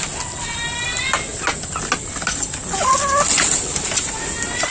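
Domestic chickens clucking and giving short calls, faint, with several sharp clicks scattered through.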